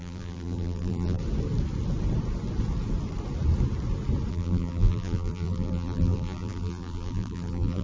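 Thunderstorm: low rolling thunder rumbling over a steady hiss of rain, swelling louder about a second in and peaking several times through the middle.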